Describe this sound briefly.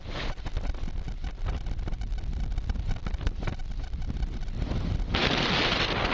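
Wind buffeting the microphone on the deck of a moving sailing yacht.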